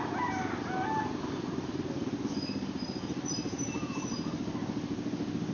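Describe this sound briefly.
Domestic cat purring steadily while its belly is rubbed, a rapid low rumble.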